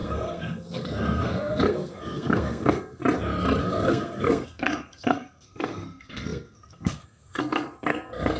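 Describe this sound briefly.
White domestic pigs grunting, short grunts coming in quick, irregular succession with brief pauses.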